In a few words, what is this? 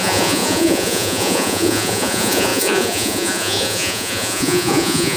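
simmering pot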